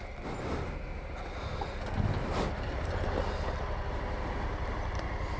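2017 Yamaha Grizzly 700 ATV's single-cylinder engine running steadily, with one heavier thump a little over one and a half seconds in.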